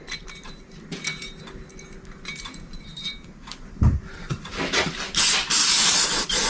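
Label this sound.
spray can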